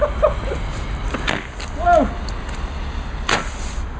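Arm-mounted repeater firework firing: two sharp shots about two seconds apart.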